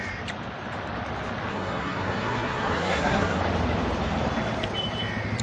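A car driving past close by, its engine and tyre noise swelling to a peak about two and a half to three and a half seconds in and then fading.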